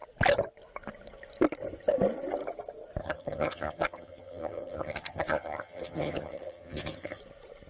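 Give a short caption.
Water sloshing and gurgling as heard by a camera held underwater, with irregular sharp clicks and knocks.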